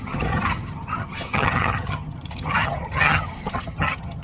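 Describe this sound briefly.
Two dogs play-fighting, growling at each other in many short growls through the whole stretch.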